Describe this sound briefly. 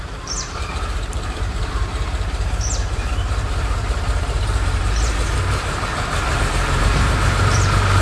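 Low, steady machine rumble that grows slowly louder, with a few faint, short high chirps over it.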